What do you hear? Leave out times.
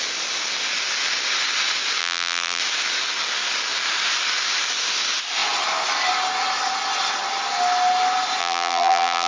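GWR 2-6-0 Mogul steam locomotive No. 9351 hissing steam loudly while standing ready to depart.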